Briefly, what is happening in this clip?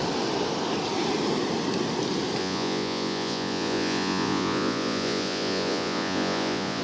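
Sea surf washing over a rocky shoreline: a steady rush of waves.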